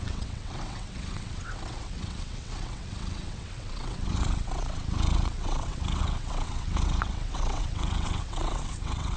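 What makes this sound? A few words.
cat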